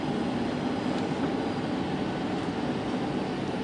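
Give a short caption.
Steady cabin noise inside a Boeing 737-700 in flight: an even rush of airflow and the drone of its CFM56-7B turbofan engines, with faint high whining tones above it.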